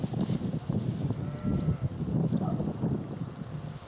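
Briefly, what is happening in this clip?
Wind buffeting the microphone.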